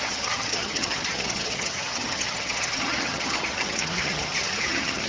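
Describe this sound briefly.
Batter-coated chicken pieces deep-frying in hot oil: a steady, dense crackling sizzle.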